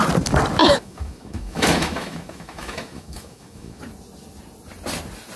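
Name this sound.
dog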